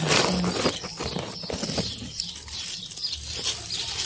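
Rustling of squash leaves and scraping, crackling noises as a knife works through the tough stem of a zucchini, handled close to the microphone, with the loudest rustle at the start.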